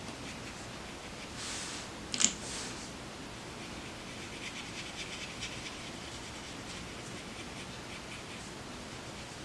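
Watercolour brush strokes on paper, soft faint swishes coming and going, with one sharp light click about two seconds in.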